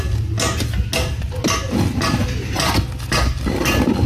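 Irregular clicks, knocks and rustles of small tools and materials being handled while a submersible pump's flat cable joint is made, over a steady low hum.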